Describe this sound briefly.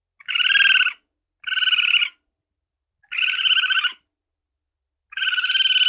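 Weasel calling over and over.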